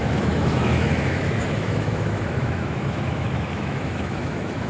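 Motor vehicle engine running steadily while on the move, with wind rushing over the microphone.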